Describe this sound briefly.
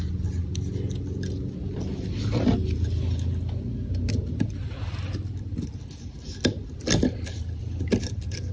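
Snap ring pliers working a snap ring onto a transmission output shaft, above its spacer and bearing: faint metal scraping and a few sharp clicks.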